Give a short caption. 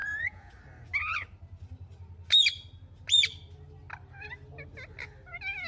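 Indian ringneck parakeets calling.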